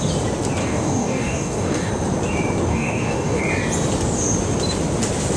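Rainforest ambience: a run of short chirping calls between about one and three and a half seconds in, over a steady high insect hum and a low background rumble.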